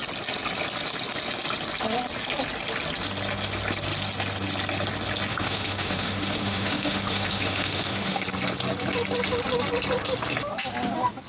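Water running steadily into the hens' water basin, cutting off about ten seconds in. Hens cluck softly now and then.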